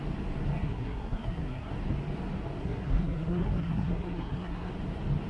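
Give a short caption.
Steady low rumble of a cruise ship's engines, with a hum running through it.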